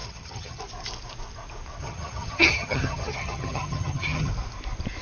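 A dog panting, louder in the second half.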